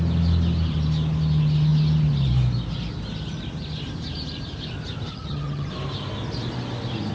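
Small birds chirping continuously outside the screened enclosure, with a distant siren slowly rising and falling from about two and a half seconds in. A low steady hum is there at the start and stops just before two and a half seconds in.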